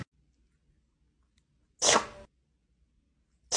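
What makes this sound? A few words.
cat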